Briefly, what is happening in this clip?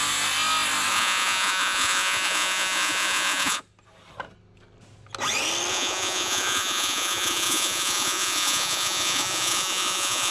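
DeWalt cordless circular saw ripping lengthwise along a board.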